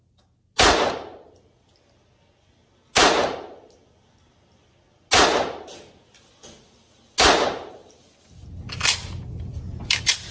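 Glock 44 .22 LR pistol firing four single shots about two seconds apart, each with a short ringing tail. After them come a few lighter, sharper clicks.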